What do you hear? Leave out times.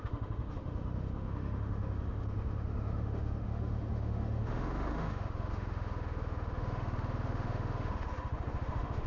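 Royal Enfield Classic 350's single-cylinder engine running steadily as the motorcycle rides over a rough, stony dirt track.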